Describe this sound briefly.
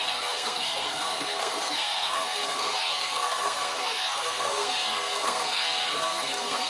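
Handheld electric carpet trimmer buzzing steadily as it shears the pile of a freshly tufted rug level.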